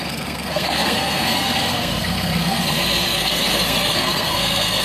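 UAZ off-road vehicle's engine idling steadily.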